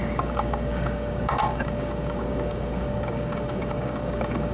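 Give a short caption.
Small, irregular clicks and taps of a screwdriver turning a terminal screw and a wire being fitted into a plastic screw-terminal block, over a faint steady hum.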